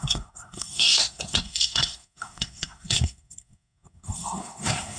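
Handling noise close to a phone's microphone: rustling, scraping and a run of small irregular clicks, with a short hiss about a second in.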